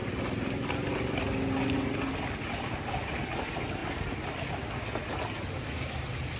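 Steady low rumble of street traffic, with a metal paddle scraping and crunching through crushed ice in a large steel pot.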